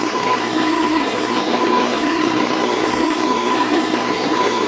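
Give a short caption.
Steady hiss with a constant high whine and a low hum underneath: the background noise of an old videotape recording, with no other sound standing out.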